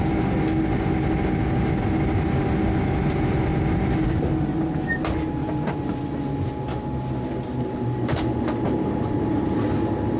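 Cabin noise of a Boeing 787-9 taxiing: a steady rumble and hum with a few high whining tones that cut off about four seconds in, leaving a lower, slightly quieter rumble. Two sharp clicks about five and eight seconds in.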